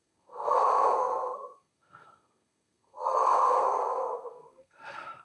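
A woman breathing deeply while holding a stretch: two long breaths of about a second and a half each, a second apart, then a short breath near the end.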